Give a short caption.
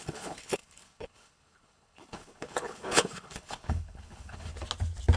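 Gloved hands handling a cardboard trading-card blaster box and tearing open its top.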